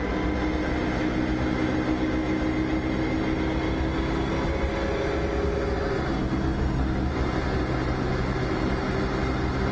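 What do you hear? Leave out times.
Car engine running under way, heard from inside the cabin with road noise.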